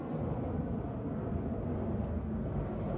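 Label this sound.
vehicle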